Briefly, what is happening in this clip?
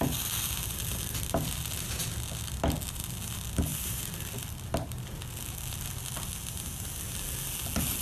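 Soldering iron melting solder on a corner joint of a stained-glass panel's metal frame.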